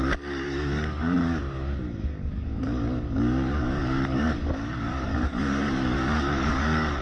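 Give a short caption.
Dirt bike engine being ridden hard off-road, its pitch rising and falling as the throttle is worked on and off.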